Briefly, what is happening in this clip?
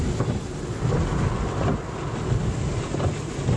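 Car wash: water spray pelting and drumming on a car's body, with a continuous rushing, rumbling noise that rises and falls.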